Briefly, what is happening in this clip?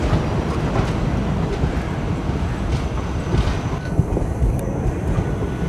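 Indian Railways passenger coaches rolling past close by, a steady rumble with the clickety-clack of the wheels over rail joints.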